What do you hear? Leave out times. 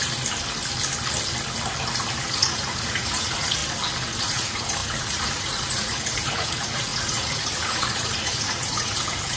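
Thin stream of tap water running from a wall-mounted faucet into a white washbasin and down the open drain: a faint, steady trickling splash with a few sharper drips.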